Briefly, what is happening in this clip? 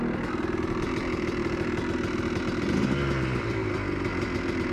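2003 Honda CR250R's single-cylinder two-stroke engine, heard from on the bike while riding.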